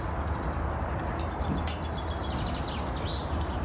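Woodland birds singing: a rapid trill of short high notes and a few chirps, over a steady low rumble.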